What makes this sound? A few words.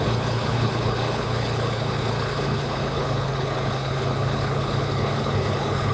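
utility vehicle engine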